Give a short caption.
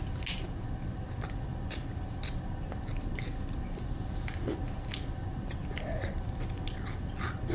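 Sporadic small clicks and crinkles from a freezer pop's plastic sleeve being squeezed and handled while it is eaten, with a few louder clicks now and then.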